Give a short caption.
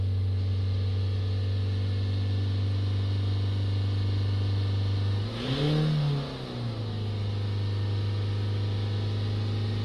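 Ford Transit diesel engine running at steady raised revs, held up to bring the exhaust up to temperature while a newly fitted exhaust gas temperature sensor is checked.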